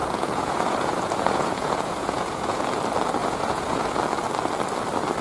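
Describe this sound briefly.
Steady rain falling through palm trees: an even, continuous hiss of drops that holds level throughout.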